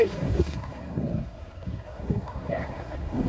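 Wind buffeting the microphone over small waves washing in the shallows, with brief voices at the start and near the end.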